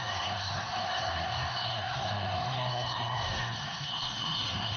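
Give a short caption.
The electric hydraulic pump and motors of an RC Kobelco SK200 excavator model whine while the boom and bucket dig, the pitch wavering up and down with the load. Birds chirp throughout.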